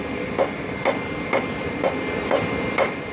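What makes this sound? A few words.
hammer on anvil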